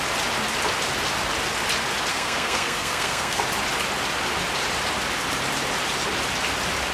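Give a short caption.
Steady rain falling, an even, dense hiss of drops with scattered sharper drop hits.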